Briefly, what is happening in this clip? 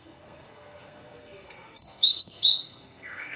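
Cinereous tit calling.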